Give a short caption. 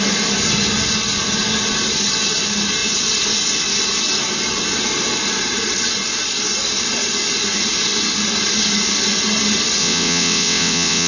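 BR Standard class 9F steam locomotive moving slowly.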